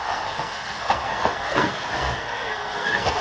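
Radio-controlled buggies racing on a dirt track: a steady mix of small motor whine and gear and tyre noise, with faint pitch glides as the throttles change and scattered small knocks.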